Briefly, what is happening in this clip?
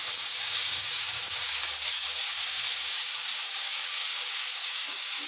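Wet pounded spice paste of green chilli, ginger, mustard seeds and cumin sizzling hard in hot oil in a kadhai as it is stirred with a spatula.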